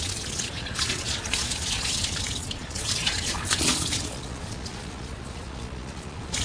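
Water from a hose running onto raw skate pieces in a stainless-steel mesh strainer as they are rinsed by hand, splashing and dripping unevenly. The rinsing washes out the skate's whitish liquid so the flesh turns firm and chewy.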